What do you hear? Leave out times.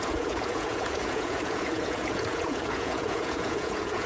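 A shallow mountain stream running and babbling over pebbles and rocks, a steady rush and gurgle of water.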